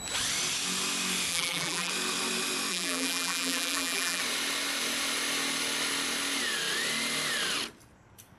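Cordless drill running under load, boring into the bus's doubled sheet-steel side panel: one steady whining run of about seven seconds, its pitch sagging briefly near the end before it stops abruptly.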